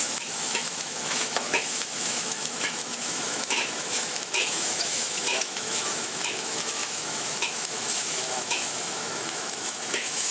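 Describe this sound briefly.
Food sizzling steadily in a hot wok while a spatula scrapes against the wok in frequent short strokes, stir-frying egg and rice.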